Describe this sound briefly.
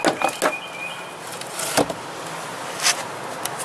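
Sharp knocks on the wood of a deck staircase as a board is knocked loose during demolition.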